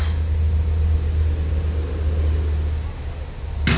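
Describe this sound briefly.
Heavy machinery engine running with a low steady rumble.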